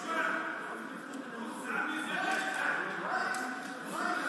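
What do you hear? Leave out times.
Indistinct talking: voices speaking throughout, with no clear words.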